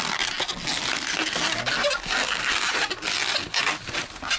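Latex modelling balloons (260Q) rubbing and squeaking against each other and against the hands as they are twisted and fitted together, a busy run of irregular rubs.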